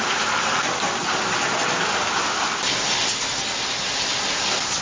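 Centrifugal parts feeders running with plastic deodorant parts on their spinning discs: a steady hiss with scattered light clicks.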